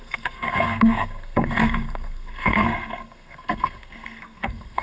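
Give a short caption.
Stand-up paddle strokes.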